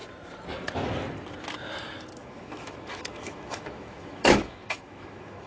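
Handling noise around an open car door: rustling, then one loud knock about four and a half seconds in, followed by a couple of small clicks.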